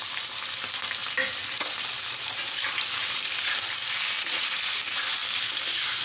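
Raw prawns sizzling as they fry in hot mustard oil in an iron kadai: a steady hiss, with sharp clicks and scrapes from a metal spatula stirring them against the pan.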